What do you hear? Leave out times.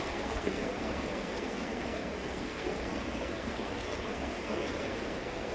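Steady rush of flowing water.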